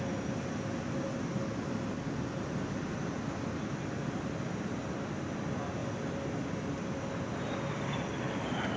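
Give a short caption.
Steady jet aircraft engine noise across an airfield.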